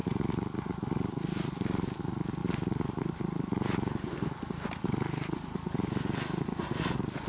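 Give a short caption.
Domestic cat purring right up against the microphone: a loud, low rumble that pulses steadily with each breath.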